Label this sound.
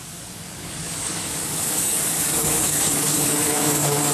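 turboprop aircraft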